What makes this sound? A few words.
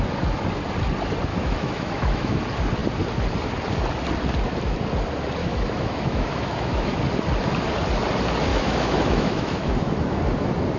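ocean waves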